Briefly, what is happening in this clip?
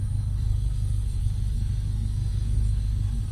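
Single-engine Cessna's piston engine and propeller running steadily at idle, a low even drone heard inside the cabin.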